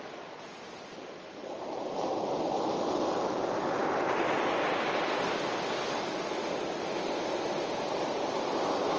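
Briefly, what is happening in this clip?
Ocean surf: waves breaking and washing ashore in a steady rush that swells and ebbs, with three big surges and quieter lulls between them.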